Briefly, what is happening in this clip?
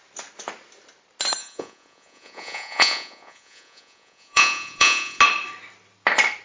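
Steel tools and brake parts clinking and rattling as a brake rotor is worked loose from a car's front wheel hub.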